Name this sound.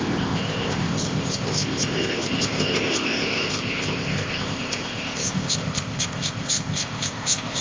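wrench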